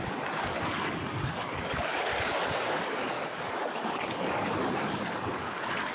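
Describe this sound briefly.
Sea waves washing over a shallow reef, with wind buffeting the microphone in gusts.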